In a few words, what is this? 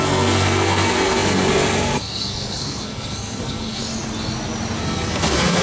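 boiling pot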